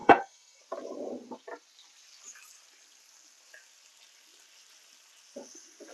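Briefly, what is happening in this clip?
Chicken pieces in butter giving a faint sizzle in a skillet while they are handled with tongs.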